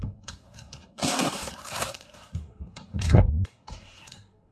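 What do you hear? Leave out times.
Household handling noises close to the microphone.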